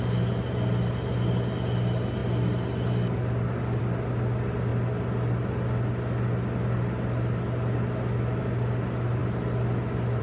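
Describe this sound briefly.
Steady low hum of the rolled-ice-cream machine's refrigeration unit running under its steel cold plate.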